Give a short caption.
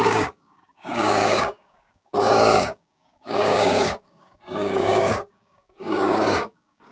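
A bear calling over and over.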